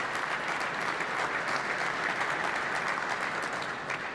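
Audience applauding steadily, many hands clapping together, easing off a little near the end.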